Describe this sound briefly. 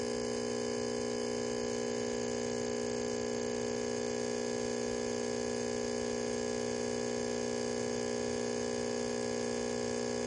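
Steady electrical hum with many overtones, unchanging throughout.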